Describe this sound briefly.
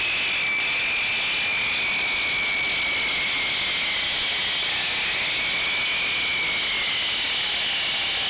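Handheld concrete saw cutting wet concrete: a steady, loud motor-and-blade whine whose pitch sags and recovers several times as the blade bites into the slab under load.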